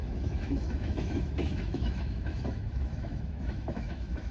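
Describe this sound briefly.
Slow freight train of open-top gondola wagons rolling past, its wheels clicking steadily over the rail joints.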